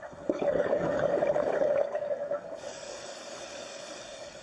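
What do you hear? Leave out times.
Scuba diver breathing through a regulator underwater: a hissing inhale.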